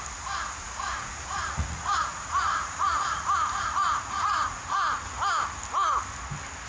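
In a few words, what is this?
crow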